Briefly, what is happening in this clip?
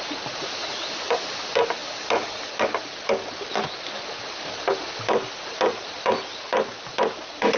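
Hand saw cutting through wood in rapid, even strokes.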